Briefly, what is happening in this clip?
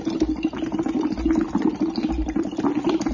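Steady bubbling as breath is blown through a plastic tube into water: a bubble-PEP breathing exercise for lung rehabilitation.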